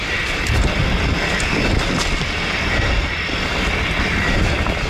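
Trek Stache 7 mountain bike riding a dirt singletrack: tyres rolling over dirt and roots, with irregular low thumps and rattles as the bike hits bumps, under steady wind noise on the microphone.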